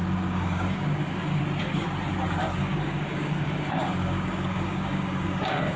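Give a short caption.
JCB 3DX backhoe loader's diesel engine running under load while the backhoe arm digs soil.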